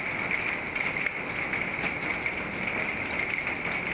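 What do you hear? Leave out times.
Hailstorm pelting a wooden deck: a steady hiss of heavy rain with many small sharp ticks of hailstones striking.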